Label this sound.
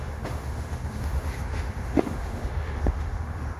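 footsteps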